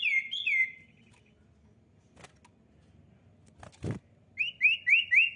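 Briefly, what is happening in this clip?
Common iora (cipoh) singing in a cage.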